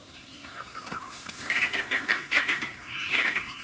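A rapid series of animal calls in two bunches, the first starting about a second in and the second near the end.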